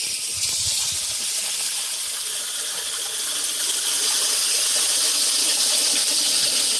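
Water falling and splashing down a small cascade in a stone channel: a steady rushing that swells somewhat louder past the middle and eases near the end.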